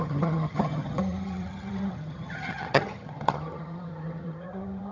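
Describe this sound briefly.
Rally car engines revved hard through tight tarmac corners, their pitch rising and falling with throttle and gear changes, with some tyre squeal.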